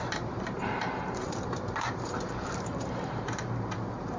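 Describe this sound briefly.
Hard plastic packaging being handled: scattered clicks and small rattles as a toy submarine is worked free of its plastic display base.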